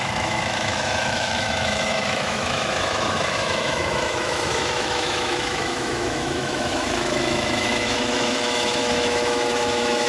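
Medevac helicopter lifting off and climbing away: a steady turbine whine over rotor noise. Several whining tones slide down in pitch, and the sound swells in loudness near the end.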